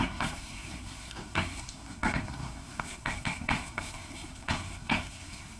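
Chalk writing on a blackboard: a dozen or so short, irregular taps and scratches as the chalk strikes and drags across the board.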